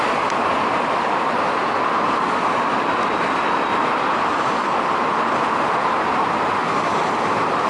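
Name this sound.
bus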